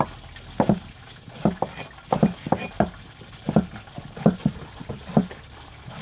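Cleaver-style knives slicing round eggplants on thick wooden chopping blocks: about ten short, sharp chops at an uneven pace, from several people cutting at once.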